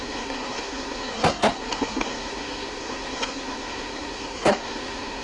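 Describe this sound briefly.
A basketball hitting and bouncing.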